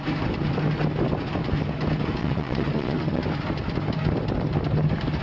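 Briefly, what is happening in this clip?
Large antique multi-cylinder stationary engine running steadily, a dense, even mechanical clatter with a constant low hum.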